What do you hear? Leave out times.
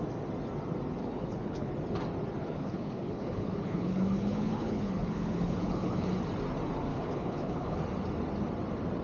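City street traffic noise: a steady wash of passing cars.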